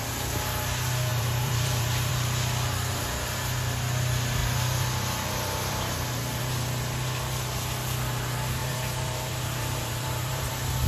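A steady low mechanical hum over a faint even hiss, with one short thump near the end.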